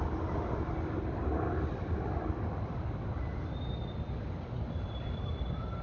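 Steady low rumble of outdoor background noise, with a few faint, thin high tones in the second half.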